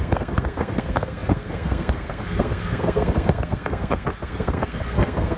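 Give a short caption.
Wind buffeting the microphone on the open deck of a moving passenger ferry, over the steady drone of the ferry's engines and rushing water.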